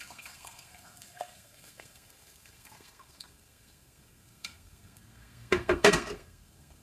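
Red cabbage liquid trickling from a blender jar through a strainer into a plastic measuring jug, with a few light clicks. About five and a half seconds in, a quick cluster of loud clunks as the blender jar is set back down on its base, and one more knock near the end.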